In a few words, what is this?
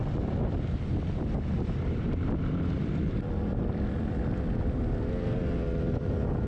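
dirt bike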